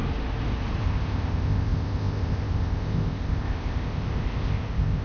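Jeep driving on a wet road: a steady low rumble of tyres and wind on the microphone, with a faint steady hum under it.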